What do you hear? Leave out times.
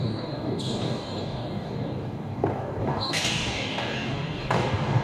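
Real tennis rally: the hard real tennis ball cracks off rackets and knocks against the court walls, floor and penthouse roof, each hit ringing in the enclosed court.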